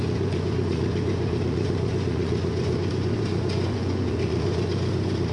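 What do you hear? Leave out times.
Old tractor engine running steadily, driving a sprayer pump at low pressure with the relief valve backed out.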